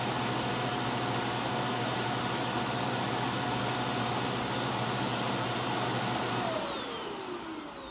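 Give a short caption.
Yeedi self-emptying station's suction motor running steady and pretty loud, like a normal vacuum cleaner, as it empties the docked robot vacuum's dustbin into the station's bag.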